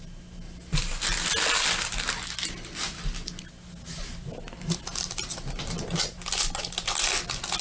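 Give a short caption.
Foil wrapper of a Panini Legacy football card pack being torn open and crinkled by gloved hands.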